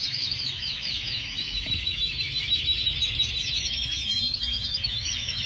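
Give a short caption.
Many domestic canaries in a flight cage chirping and trilling together: a dense, high chorus with a few longer held notes.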